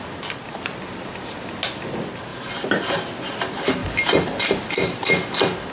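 Screwdriver work on a metal electrical switch box cover: a faint scrape and a single click, then a quick run of light metallic clicks and clinks as the cover and its screws are handled. The loudest clink comes about four and a half seconds in.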